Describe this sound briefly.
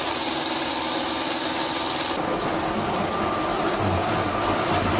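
Lego toy trains running on plastic track: electric motors whirring and wheels clattering along the track, louder in swells as trains pass close. The sound changes abruptly several times, with a few short knocks.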